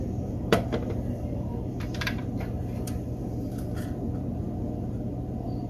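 Steady low hum of a running refrigerator, with a few light clicks and knocks from a glass jar of ice being handled, the first and sharpest about a second in.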